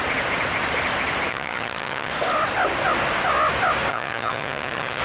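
Greater roadrunner clucking: a run of about eight short, chicken-like clucks, about four a second, starting about two seconds in. This clucking is one of the roadrunner's natural calls.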